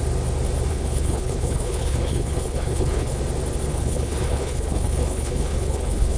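Steady low mechanical rumble with a low hum, like an engine or machinery running at a distance.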